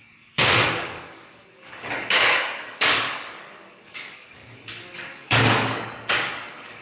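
Hinged PVC wardrobe doors being swung shut, about six sharp knocks against the cabinet frame, each with a short echo.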